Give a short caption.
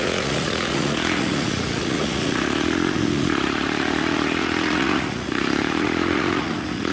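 Quad (ATV) engine running, its pitch rising and falling with the throttle, with frequent knocks and rattles from the machine.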